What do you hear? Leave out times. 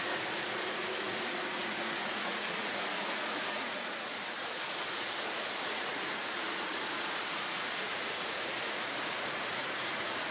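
O-gauge model freight cars rolling past on three-rail track: a steady, loud rumble of metal wheels on the rails, with a faint low hum underneath.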